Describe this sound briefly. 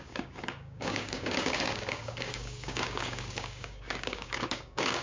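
Plastic foil snack bags crinkling as they are handled and set down in a row, in irregular bouts with short pauses between.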